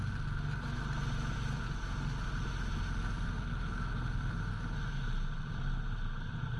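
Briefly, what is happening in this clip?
Motorcycle engine running while riding, with wind rushing over the microphone.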